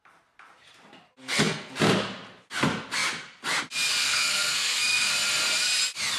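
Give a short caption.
Makita cordless drill driving screws through a shelf support bracket into the wall. The motor runs in several short bursts.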